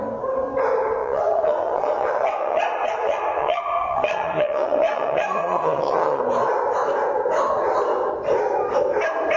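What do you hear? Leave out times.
Many shelter dogs barking and yipping at once from the kennel runs, a loud, steady din of overlapping barks with no pause.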